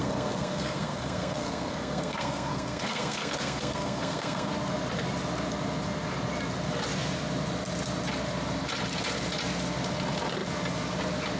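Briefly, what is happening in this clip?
Kobelco SK130 hydraulic excavator's diesel engine running steadily while its Dymax 12-inch tree shear cuts eucalyptus trunks: repeated sharp cracks and splintering of wood, several times in clusters, as the trees are sheared and felled.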